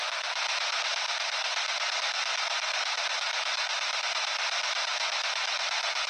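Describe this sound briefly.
P-SB7 spirit box radio sweeping through stations, giving a steady hiss of static that flutters rapidly in loudness.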